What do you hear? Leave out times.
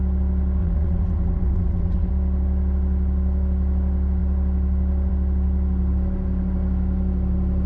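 Bobcat S185 skid-steer loader's Kubota four-cylinder diesel engine running at a steady speed, heard from inside the cab.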